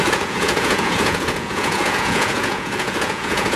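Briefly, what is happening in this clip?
Push-pull Rajdhani Express passing close at high speed: a loud rush of air with rapid clattering of wheels over the rail joints.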